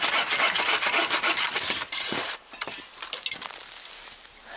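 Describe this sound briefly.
Bow saw cutting through a dead log with fast, even push-pull strokes; the wood sounds like dry lumber.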